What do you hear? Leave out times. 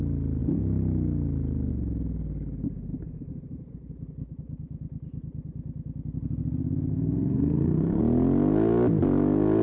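Honda Transalp XL750's 755 cc parallel-twin engine through a MIVV exhaust with the dB-killer removed.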